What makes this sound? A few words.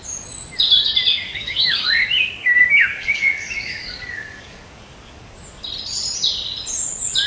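bird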